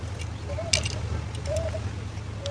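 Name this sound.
bird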